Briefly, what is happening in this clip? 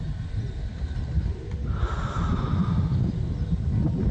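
Wind buffeting the microphone in a steady low rumble.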